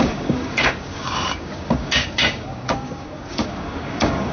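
Heavy Chinese cleaver chopping crispy-skinned roast pork on a thick wooden chopping block: about ten sharp chops at an uneven pace.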